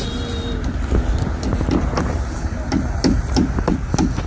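Hammer knocking on the wooden framing of a shed, a fast irregular run of knocks that begins about a second in and grows louder toward the end.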